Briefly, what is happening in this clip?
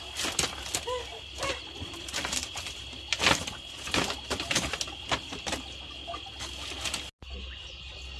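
Farmyard chickens clucking, with wing flaps and scattered sharp knocks, over a steady high-pitched hum.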